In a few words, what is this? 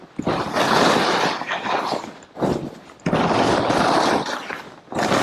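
skis on snow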